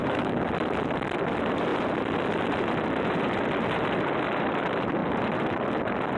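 Steady, loud wind noise buffeting the microphone, mixed with the rushing sound of a boat under way over choppy water.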